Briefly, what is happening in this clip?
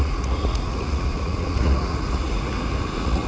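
Rough sea churning and breaking around a sea kayak, with wind buffeting the action camera's microphone.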